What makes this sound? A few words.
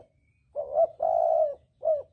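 dove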